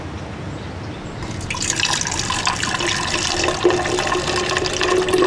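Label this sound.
pouring liquid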